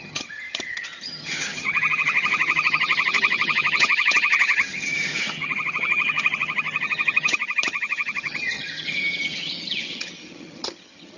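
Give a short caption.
Birds chirping.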